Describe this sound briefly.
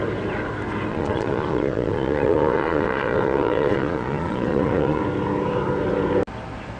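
Steady drone of an aircraft engine, a constant hum with several held tones.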